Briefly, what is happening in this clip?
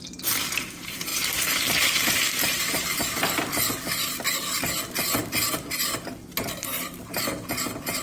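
Red powdered pepper sizzling in hot melted butter in a stainless steel saucepan while a spoon stirs it, the spoon clicking and scraping against the pan.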